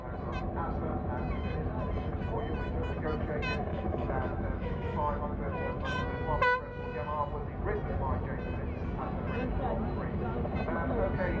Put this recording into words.
500cc motorcycle race ... part one ... Starkeys ... Donington Park ... the race and all associated noise ... Sony ECM 959 one point stereo mic to Sony Minidisk ...